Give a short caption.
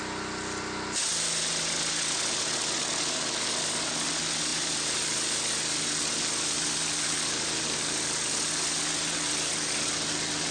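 Gas pressure washer running while its BE Whirl-a-Way 14-inch surface cleaner is pushed over wet concrete.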